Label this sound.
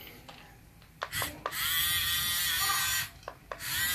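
toy excavator motor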